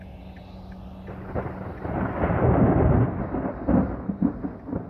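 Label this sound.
thunder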